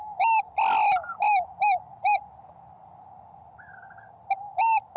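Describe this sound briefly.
Male spotted dove giving its three-note 'kuk 3' coo, a lure call for hunting, in four bouts of five or six notes.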